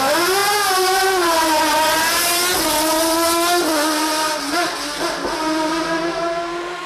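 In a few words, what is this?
race car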